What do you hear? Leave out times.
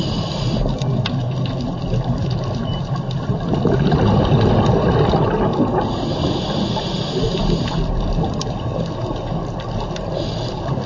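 A scuba diver breathing through a regulator underwater: a hiss on each inhale.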